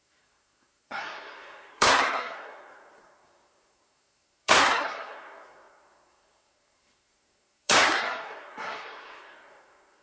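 Three .22 LR pistol shots from a Smith & Wesson 22A firing Remington Yellow Jacket hollow points, spaced about three seconds apart, each cracking sharply and ringing out in a long fading echo. Two quieter sharp bangs come about a second before the first shot and about a second after the third.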